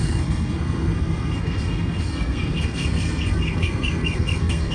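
Intermodal freight train of double-stack container and trailer cars rolling past, a steady low rumble of wheels on rail. From about one and a half seconds in, a bird chirps in a quick repeated series, about four notes a second, for a few seconds.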